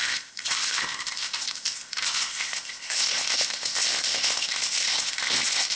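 Small plastic packet crinkling as it is opened and shaken out, with pink sprinkles falling onto slime in a glass dish. It is a dense, crackly rustle of many tiny clicks, easing briefly twice.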